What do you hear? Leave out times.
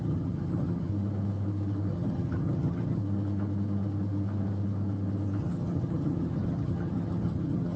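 Electric potter's wheel running at steady speed: a constant low motor hum.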